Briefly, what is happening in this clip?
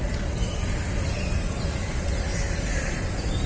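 Outdoor ambience.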